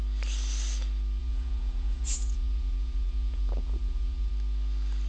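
Steady low electrical hum with a buzzing row of overtones, unchanging throughout, with a couple of faint short hisses and a faint tick.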